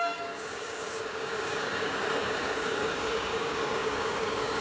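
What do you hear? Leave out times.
Freight train hauled by a CFR Marfa class 40 electric locomotive rolling slowly past, its wheels and wagons running with a steady whine.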